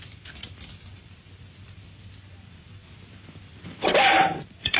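A dog barks twice about four seconds in: one longer bark, then a short one.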